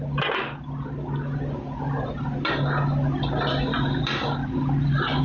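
Chicken pieces bubbling in broth in an aluminium wok, stirred with a wooden spatula that scrapes and knocks against the pan a few times.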